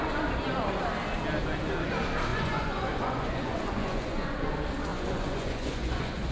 沙鹿火車站, Shalu District, Taichung - to the station exit
walking in the Station, From the platform to the station exit, Footsteps
Taichung City, Taiwan, 27 February 2017